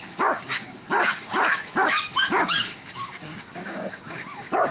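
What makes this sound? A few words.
dog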